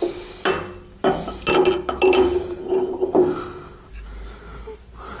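Steel wrench clinking against the spindle and nut of a Pannhans spindle moulder while the spindle is being tightened: about five sharp metal clanks in the first three and a half seconds, each ringing briefly.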